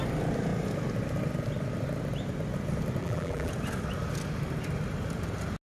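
Motorcycle engines and traffic running steadily at close range, then cut off suddenly to silence near the end.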